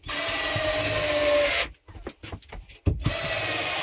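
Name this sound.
power drill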